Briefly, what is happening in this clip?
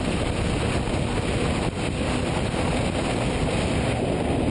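Suzuki GSX-R sport bike's inline-four engine running at track speed under heavy wind rush on the bike-mounted camera, its pitch climbing and falling as the bike accelerates and slows.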